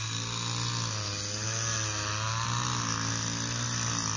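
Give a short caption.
Two-stroke brush cutter (string trimmer) engine running while cutting roadside grass, its pitch rising and falling continually as it works through the grass.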